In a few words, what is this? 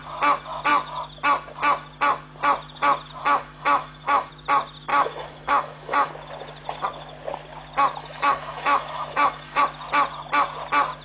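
animal call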